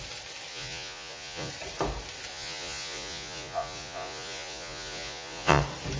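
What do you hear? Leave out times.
Risotto sizzling in a frying pan as it is stirred, with a steady hiss.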